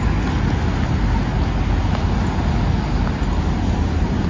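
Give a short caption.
Steady road traffic noise: a continuous low rumble of cars on a city road, with no single vehicle standing out.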